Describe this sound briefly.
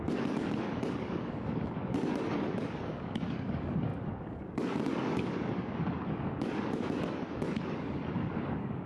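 Professional fireworks display: a continuous barrage of rapid, overlapping bangs and crackling from aerial shells and cakes bursting.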